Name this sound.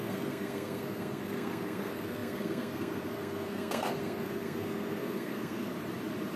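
mechanical hum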